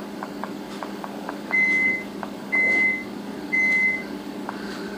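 Microwave oven beeping three times, evenly about a second apart, each beep about half a second long at one high pitch: the end-of-cycle signal. A faint rapid ticking comes before the beeps.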